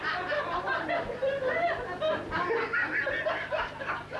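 Audience laughing and chuckling, many voices overlapping.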